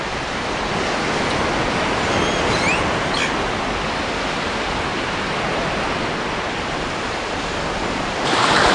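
Ocean surf washing onto a sandy beach, a steady rushing noise with some wind; it grows louder near the end.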